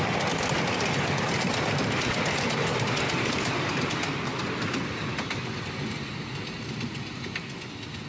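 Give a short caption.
Carriages of a miniature railway train rattling past, their wheels clicking rapidly over the rail joints, with the clicks thinning out and the sound fading steadily as the train runs away.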